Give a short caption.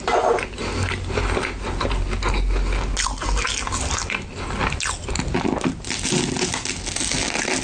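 Close-miked eating: crisp oven-baked Home Run Ball choux puffs being bitten and chewed with many irregular crunches, and later mouthfuls of gooey toasted-marshmallow s'mores dip taken from a fork.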